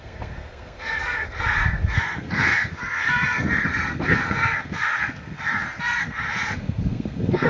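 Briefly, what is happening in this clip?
Birds calling over and over in rapid runs of repeated notes.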